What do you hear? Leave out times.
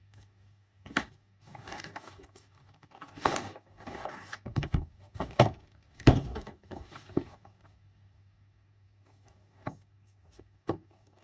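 Cardboard watch box and paper warranty booklet being handled and unfolded: irregular rustling, scraping and tapping of card and paper, in two busy stretches with quieter handling between.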